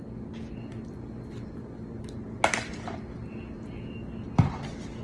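A metal spoon clinking against a plastic food container while cooked shrimp are scooped out: two short sharp clicks, about two and a half seconds in and near the end, the second with a dull knock, over a low steady hum.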